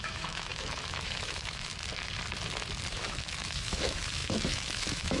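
Diced potatoes and onions sizzling steadily in hot oil in a wok, with fine crackles throughout.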